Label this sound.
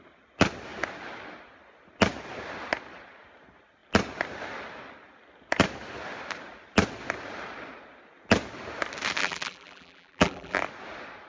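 fireworks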